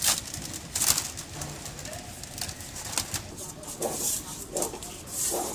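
Thin bamboo strips clicking and rattling against each other as they are woven and tucked into a basket. From about three and a half seconds in, a pigeon coos a few times in the background.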